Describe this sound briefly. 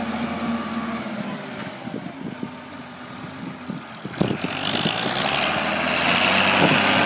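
Ford 8210 tractor's six-cylinder diesel engine running under load while it pulls a reversible plough.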